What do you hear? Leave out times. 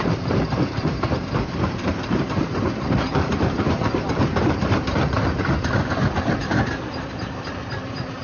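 Rock crusher running, with stones clattering and knocking through it in a dense, irregular din.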